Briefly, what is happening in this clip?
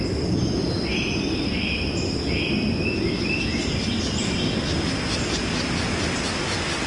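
Woodland ambience: small birds calling and singing in short repeated phrases over a steady high-pitched insect drone and a low background rumble.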